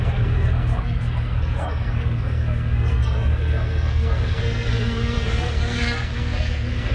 Silverstone Circuit, Towcester, UK - british motorcycle grand prix 2013 ...
motogp fp3 2013 ...
30 August 2013, ~10:00